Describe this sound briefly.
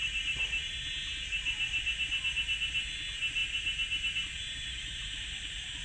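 Chorus of cicadas, very loud.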